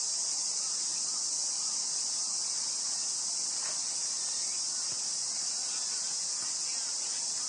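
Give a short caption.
A dense insect chorus: one steady, high-pitched drone that never breaks.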